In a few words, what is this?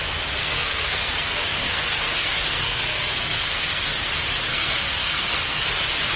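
running water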